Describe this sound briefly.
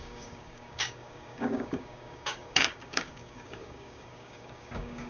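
Scattered light clicks and taps.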